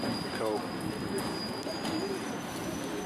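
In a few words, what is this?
tram wheels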